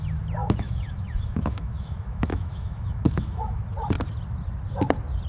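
Slow, evenly spaced knocks, a little under one a second, over a low rumble, with a few short falling bird chirps near the start.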